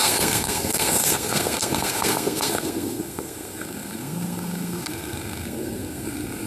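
Footsteps of someone walking across mown grass, a quick run of irregular crisp steps that stops about three seconds in. After that there is faint outdoor background with a brief low hum around the middle and a single click.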